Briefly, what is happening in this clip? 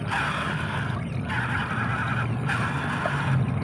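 Water trickling and gurgling steadily along a shallow, narrow ditch, with irregular surges.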